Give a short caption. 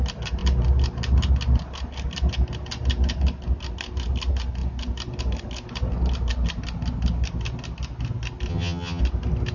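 Hamster licking the metal spout of a drinking bottle, a rapid run of tiny ticks from the spout's ball valve.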